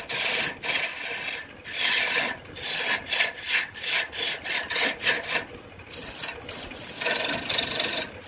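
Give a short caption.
Hand-held turning tool cutting into a spinning wood blank on a wood lathe: a continuous scraping rasp that pulses rapidly.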